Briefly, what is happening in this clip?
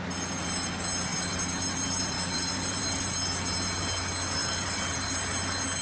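DR3000 diesel multiple unit's underfloor diesel engines idling with a steady low hum while stopped at the platform.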